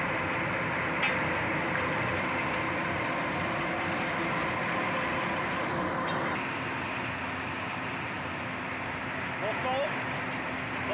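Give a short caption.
Drum-mix hot bitumen plant running: the rotating aggregate dryer drum, driven by V-belts and pulleys, with its burner firing inside, gives a steady mechanical noise with a steady hum.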